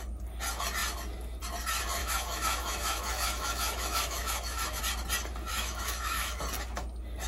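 A utensil scraping round the bottom of a pot, stirring Parmesan into a thick cream sauce: a fast, steady rasping with short breaks near the start and again about six and a half seconds in.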